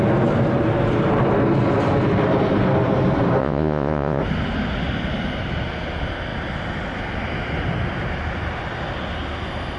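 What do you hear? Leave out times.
Jet airliner engines running loud and steady, with a held tone in the roar.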